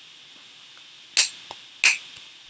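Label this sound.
finger snap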